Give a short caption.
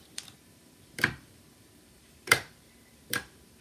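A light switch flicked on and off repeatedly.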